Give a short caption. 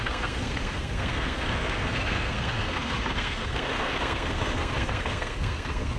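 Wind buffeting the rider's camera microphone over mountain bike tyres rolling on dirt singletrack, with scattered knocks from bumps in the trail.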